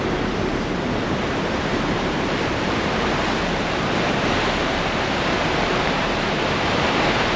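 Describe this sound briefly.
Steady rush of churning water from a ferry's wake behind the stern, mixed with wind buffeting the microphone.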